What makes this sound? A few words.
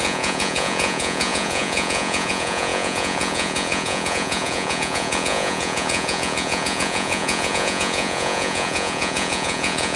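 chainsaw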